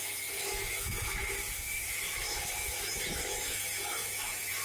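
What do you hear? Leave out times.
Motorised plate rolling machine running: a low electric-motor hum with the clatter of its chain drive and gearbox. The hum starts and stops several times as the machine is switched on and off.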